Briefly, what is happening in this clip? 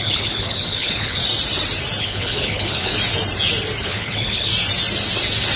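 Many caged canaries and other songbirds singing at once: a dense, continuous twitter of quick, high chirping notes, over a steady low hum.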